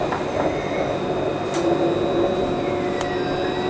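Interior running noise of a Luas light-rail tram in motion: a steady rumble with a steady electric whine, and two sharp clicks about two and three seconds in.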